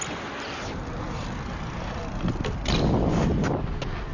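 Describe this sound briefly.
BMX bike rolling over concrete.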